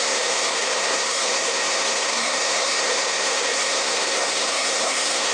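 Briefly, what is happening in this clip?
Dumore 44 tool post grinder running at speed while its wheel is dressed with a diamond, together with a hoover extracting the dressing dust. The result is a steady high whine over a constant rush of air.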